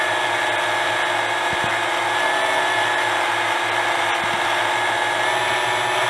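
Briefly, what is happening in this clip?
FPV quadcopter's brushless motors and propellers whining steadily in flight, the pitch stepping up and down with throttle.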